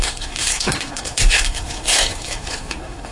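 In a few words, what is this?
card pack wrapper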